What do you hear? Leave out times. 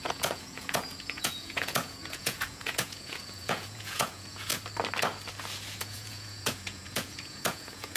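Repeated chopping with a blade.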